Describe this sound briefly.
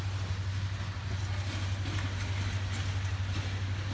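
Freight train passing.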